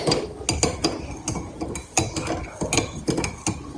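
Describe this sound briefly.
Dishes and cutlery clinking: a run of small, irregular taps and clinks of crockery and metal.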